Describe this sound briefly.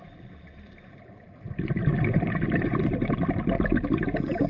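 Scuba diver's exhaled air bubbling out of the regulator, heard underwater.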